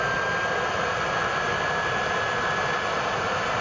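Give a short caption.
54 mm model turbojet engine running steadily at around 91,000 rpm: a high, steady whine over a broad rush of jet noise.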